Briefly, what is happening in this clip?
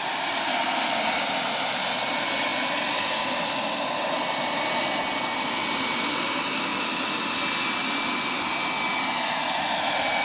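Turbine-powered Vario XLC model helicopter in flight: the steady high whine of its gas turbine over the rush of the rotor blades, the sound slowly swelling and wavering in tone as the helicopter moves about in the hover.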